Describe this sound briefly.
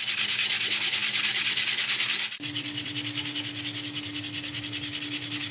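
Hand sanding of a part of a rusty hand plane.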